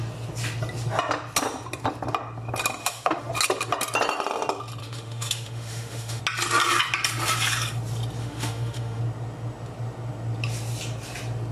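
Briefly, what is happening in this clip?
Dishes and utensils clinking and knocking against a plastic basin and the counter during food preparation, with a few short spells of scraping or rustling. A steady low hum runs underneath.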